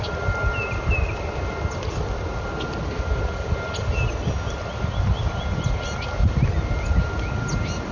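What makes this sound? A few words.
bird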